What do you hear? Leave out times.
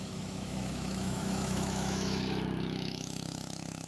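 Mini bike's Briggs & Stratton single-cylinder flathead engine running at speed.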